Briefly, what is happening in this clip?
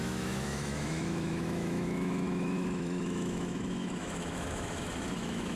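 Rotax DD2 kart's 125 cc two-stroke single-cylinder engine heard onboard at racing speed.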